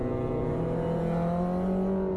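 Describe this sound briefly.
Inline-four sport bike engine of a Honda CBR1000RR pulling steadily in gear, its pitch rising gently as it accelerates.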